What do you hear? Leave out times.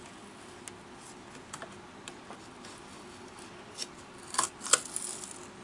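Small clicks and scrapes of a hand tool prying a 3D-printed ABS plastic part off the blue painter's-tape-covered build platform of a 3D printer.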